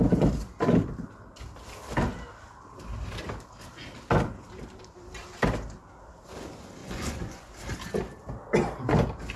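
Scattered knocks and clatter, about eight or nine spread unevenly, the loudest just after the start and near the end.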